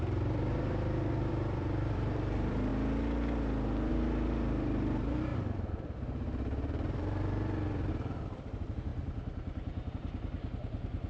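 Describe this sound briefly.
Adventure motorcycle engine running under way, its pitch rising and falling repeatedly with the throttle.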